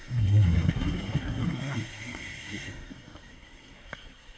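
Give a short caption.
Scuba diver's regulator breathing, heard underwater.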